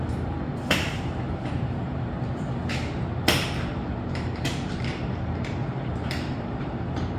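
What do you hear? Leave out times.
Sharp clicks and knocks of parts and tools being handled during work on a folding electric bike.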